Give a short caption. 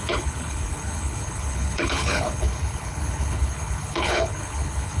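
Wooden paddle knocking and scraping against a wooden tray while turning and spreading steamed sticky rice.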